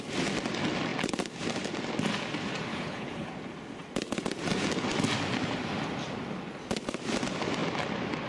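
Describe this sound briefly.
Fireworks display: aerial shells and comets launching and bursting one after another, with a continuous stream of bangs and crackling.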